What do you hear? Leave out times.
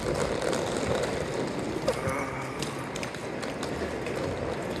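Wheeled suitcases rolling over paving and hard floor: a steady rattle of small wheels with scattered clicks.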